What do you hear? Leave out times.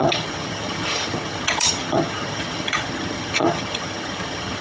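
Small, irregular clicks and taps of tweezers and tiny strapped deadeyes against the wooden mast top of a ship model as the deadeyes are fitted into its rim. There are about a dozen separate clicks.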